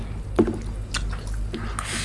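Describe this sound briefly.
Close-miked wet eating sounds: chewing mouthfuls of saucy noodles and Manchurian.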